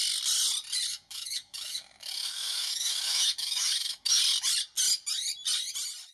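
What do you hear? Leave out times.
Monk parakeets chattering and squawking.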